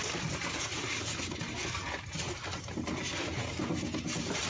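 Hands rummaging inside a large cardboard shipping box: an uneven run of rustling and scraping from the cardboard and the packing material.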